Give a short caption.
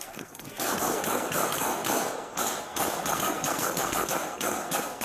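Police pistol fire at close range: many handgun shots in rapid succession, including from the body-camera wearer's own pistol.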